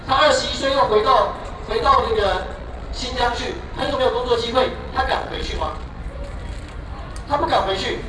Qingdao E. Rd., Taipei City - occupied Legislative Yuan
Walking through the site in protest, People and students occupied the Legislative Yuan
Binaural recordings
Taipei City, Taiwan